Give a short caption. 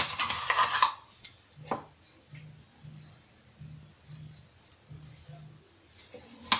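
Metal spoon scraping thick paste out of a steel mixer-grinder jar and scooping it into a small plastic cup: scattered clicks and short scrapes.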